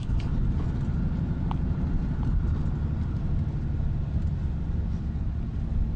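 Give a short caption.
Steady low rumble of a moving road vehicle, engine and tyre noise.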